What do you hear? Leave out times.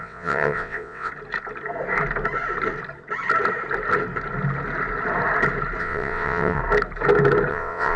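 Water splashing and gurgling along the hull of a Laser sailing dinghy under way, with many small knocks and clicks from the boat.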